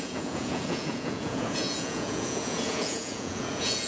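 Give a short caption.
Container freight train rolling past at a grade crossing.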